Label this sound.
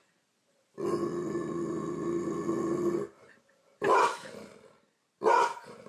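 dog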